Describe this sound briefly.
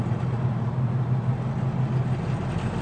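Steady engine hum and road noise heard from inside a moving vehicle.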